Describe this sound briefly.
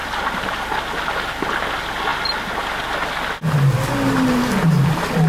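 A steady, faint background hiss.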